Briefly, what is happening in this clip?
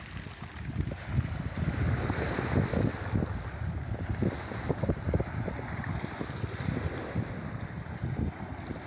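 Small waves breaking and washing over a pebble beach of the Black Sea.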